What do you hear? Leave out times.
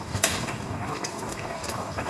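Steel spoon stirring a simmering curry in a stainless steel pot, with a few sharp, irregularly spaced clinks of spoon on pot over a steady low bubbling hiss.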